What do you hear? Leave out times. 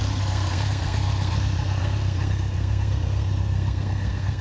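2010 Kawasaki ZX-10R's inline-four engine idling steadily through an Akrapovic exhaust.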